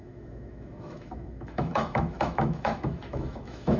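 A kitchen utensil knocking and clicking in a plastic pitcher of agua de jamaica: several short, sharp knocks close together about two seconds in.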